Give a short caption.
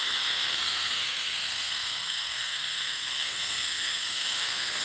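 Pneumatic oil extractor hissing steadily as compressed air drives its vacuum generator, drawing a vacuum to suck engine oil out through a hose in the dipstick tube.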